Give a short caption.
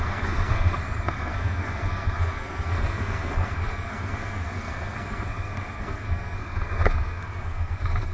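Wind buffeting the microphone of a helmet-mounted camera on a fast mountain-bike descent, with the bike rattling over a rough dirt trail. The rumble rises and falls unevenly, and there are a few sharp knocks from bumps.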